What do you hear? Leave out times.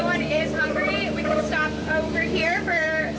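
Jungle Cruise passengers chorus a drawn-out "ooh" at the skipper's prompt.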